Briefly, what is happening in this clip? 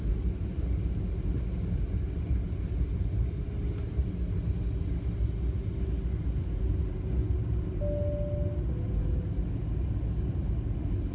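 Boeing 737-700 cabin noise while taxiing: a steady low rumble from the engines at taxi power and the wheels rolling on the taxiway.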